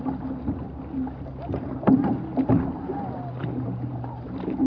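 Outrigger canoe paddles catching and pulling through choppy water, with splashing and the wash of the hull, and sharper splashes about two seconds in. A steady low hum runs underneath.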